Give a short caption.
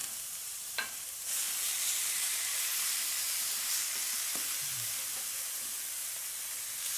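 Wild duck breasts sizzling as they are laid onto a hot steel fire plate with tongs.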